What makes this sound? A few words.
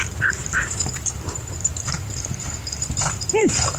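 dog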